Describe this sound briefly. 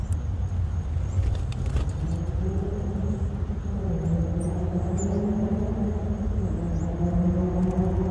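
Outdoor backyard ambience: a steady low rumble with scattered small clicks and a faint, steady high insect drone.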